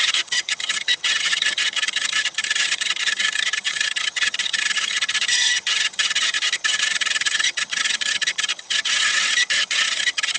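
Cricut Expression cutting machine cutting cardstock: its motors whir as the blade carriage and mat move back and forth, the sound stopping and starting many times in quick succession.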